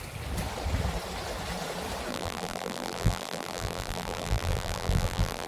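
Shallow spring-fed stream running steadily over gravel, with uneven wind rumble on the microphone.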